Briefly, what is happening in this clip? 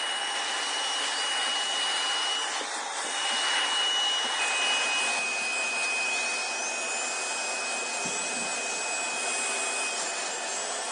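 Bissell portable carpet and upholstery cleaner running steadily, its suction motor giving an even rushing noise with a thin high whine, while its Turbo Brush tool is worked over a fabric sofa.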